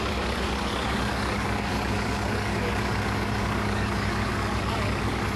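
Backhoe loader's diesel engine idling steadily, with an even low throb.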